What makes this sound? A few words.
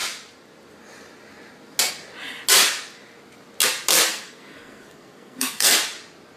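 tape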